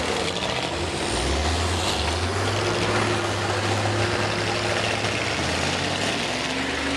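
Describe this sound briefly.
Several old school bus engines revving hard and dropping back again and again as the buses drive and ram one another in a demolition derby.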